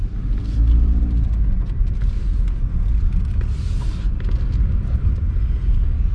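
Low rumble of a van driving slowly, heard from inside the cab, with scattered light ticks and a brief hiss about three and a half seconds in.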